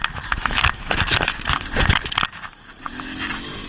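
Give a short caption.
Off-road dirt bike engine revving up and down as it is ridden on a rough trail, with frequent knocks and clatters from the bike jolting over rocks and roots.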